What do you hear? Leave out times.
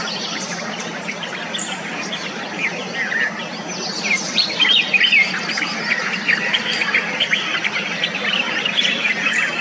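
Red-whiskered bulbul singing.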